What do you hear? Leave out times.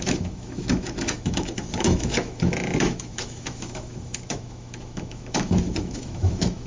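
A small precision screwdriver clicking and scraping in the screws of an RC boat's plastic hull as they are backed out, with the screws and fingers tapping on the hull.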